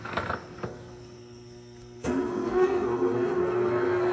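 Kingston HL2500 engine lathe: a few clunks of the headstock gear levers being shifted to a higher spindle speed, then about two seconds in the spindle drive starts and runs up, its whine rising in pitch as the chuck comes up to speed.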